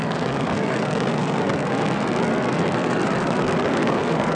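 Steady, distant roar of a Falcon 9 rocket's nine Merlin 1D first-stage engines during ascent.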